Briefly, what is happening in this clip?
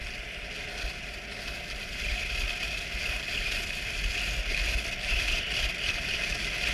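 Dog sled runners hissing steadily over the snow as the team pulls, with a low wind rumble on the microphone.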